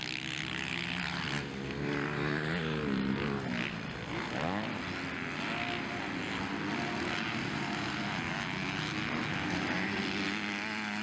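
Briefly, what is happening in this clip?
Motocross dirt bikes racing, engines revving hard, the pitch climbing and dropping again and again as riders accelerate and back off.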